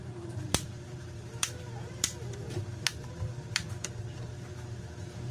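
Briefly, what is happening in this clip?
Plastic back cover of a Samsung Galaxy A10s being pried off by hand, its clips snapping loose in a series of sharp, irregular clicks, about a dozen in all.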